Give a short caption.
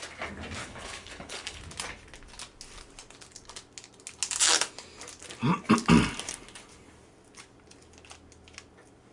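A sealed UFC Chrome Delight trading-card box being opened by hand: intermittent crinkling and tearing of its wrapping and cardboard.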